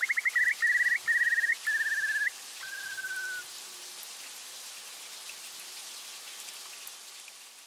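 A bird whistling a series of short trilled phrases, each a little lower than the last, ending in a falling trill about three seconds in. After that only a steady hiss remains.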